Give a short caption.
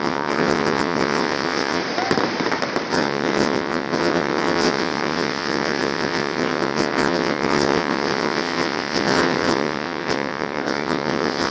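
Fireworks display: aerial shells bursting in a rapid, continuous string of bangs and crackles.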